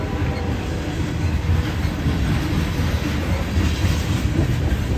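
Loaded coal hopper cars of a unit coal train rolling past: a loud, steady rumble of steel wheels on the rails.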